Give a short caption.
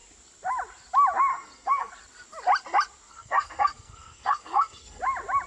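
Zebra calling.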